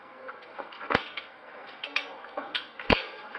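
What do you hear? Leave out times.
A series of sharp knocks and clinks of hard objects striking, like gear or boots against hard surfaces. Three stand out as the loudest.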